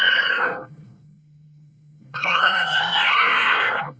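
Two wavering, high cries of the juvenile Godzilla monster (Baby Godzilla / Godzilla Junior) from the Toho films, each about two seconds long, with a faint low hum between them. The first call sags in pitch as it ends. The second rises and turns rougher partway through.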